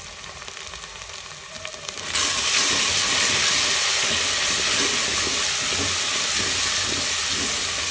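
Onions and garlic sizzling as they fry in oil in a pot while being stirred with a wooden spoon. The sizzle jumps suddenly much louder about two seconds in and stays loud.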